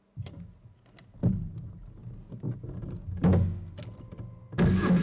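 Motorcycle engine running at low revs with several sharp knocks and clunks, then much louder from about four and a half seconds in, in an underground parking garage.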